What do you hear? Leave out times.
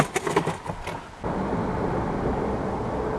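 A few sharp knocks and clatters as a crappie is handled into a boat cooler.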